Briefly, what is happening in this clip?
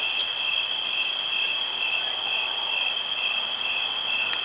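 Night insect chorus of crickets: a steady high continuous trill.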